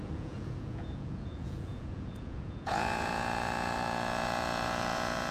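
Portable electric tyre inflator switched on about halfway through: a loud, steady motor-and-compressor buzz that rises slightly in pitch as it starts, runs for about three seconds, then cuts off. Before it there is a low rumble with a few faint beeps.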